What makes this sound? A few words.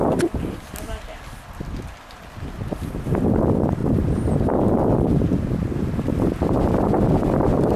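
wind noise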